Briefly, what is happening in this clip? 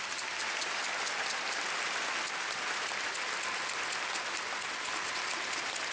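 Arena audience applauding steadily: many hands clapping at once, with no single clap standing out.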